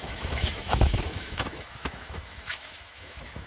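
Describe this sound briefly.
Pressure washer jet hissing steadily as it sprays onto wooden decking, with a few short knocks.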